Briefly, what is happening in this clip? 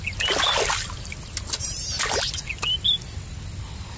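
Hands groping for fish through shallow muddy water, sloshing and splashing in short, irregular strokes.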